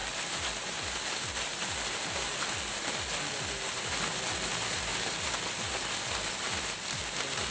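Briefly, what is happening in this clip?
Red-flame sparkler burning with a steady fizzing hiss.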